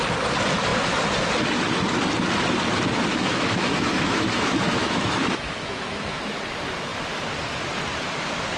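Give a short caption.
Rushing water of a mountain valley stream.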